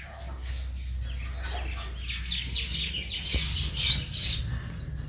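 Birds chirping: many quick, high chirps that come thickest and loudest in the second half, over a low steady hum.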